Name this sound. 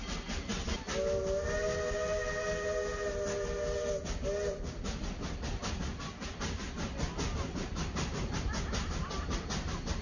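train whistle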